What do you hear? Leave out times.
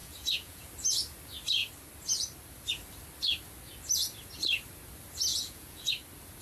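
A sparrow chirping over and over.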